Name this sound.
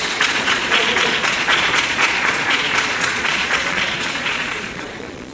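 applause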